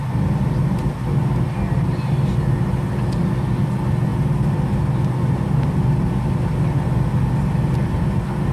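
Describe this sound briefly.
Cabin noise inside a Boeing 737-900ER taxiing: the CFM56 engines' steady low rumble at taxi power, with a faint steady whine above it.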